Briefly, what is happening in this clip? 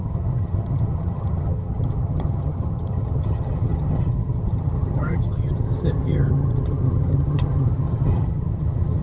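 1975 Chevrolet Corvette's V8 engine running while under way, a steady low rumble heard from inside the cabin.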